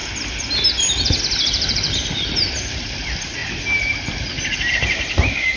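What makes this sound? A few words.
birds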